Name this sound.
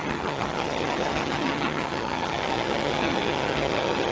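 train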